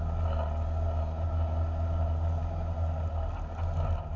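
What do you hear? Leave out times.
Side-by-side UTV engine running while driving a dirt trail, heard from onboard as a steady low drone.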